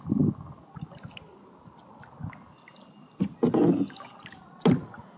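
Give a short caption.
Kayak being paddled one-handed: irregular paddle strokes dipping and splashing in the water, with a few sharp knocks scattered through.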